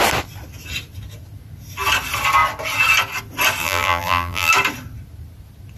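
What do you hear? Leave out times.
Hand work on a Predator 212cc engine's throttle linkage and return springs: irregular scraping and rubbing with several sharp metallic clicks. No engine is running.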